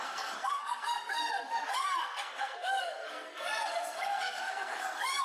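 An audience of women laughing loudly, many voices overlapping in high, rising-and-falling peals.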